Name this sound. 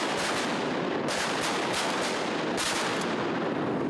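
duck call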